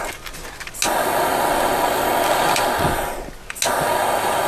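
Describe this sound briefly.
Metal clinks, scrapes and clicks of a spoon and small metal cookware being handled.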